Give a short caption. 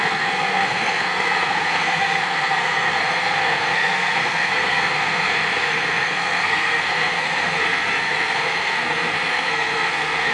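Steady, unchanging hiss with a hum beneath it, recorded underwater.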